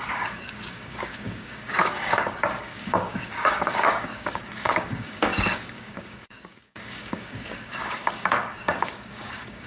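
Hamburger-bun dough being kneaded by hand in a mixing bowl: irregular knocks and clicks as the bowl shifts on the granite counter and hands press into it, with soft slaps of the sticky dough.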